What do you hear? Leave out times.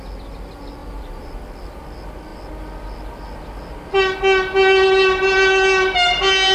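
Multi-tone air horn of a Renfe Class 335 diesel locomotive giving horn blasts as it approaches.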